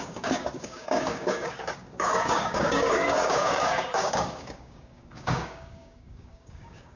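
Metal mixing bowls and kitchenware clattering as a big bowl is fetched: scattered knocks, then a couple of seconds of loud clattering in the middle, and one more clunk near the end.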